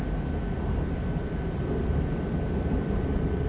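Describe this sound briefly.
Passenger train running, heard from inside the carriage.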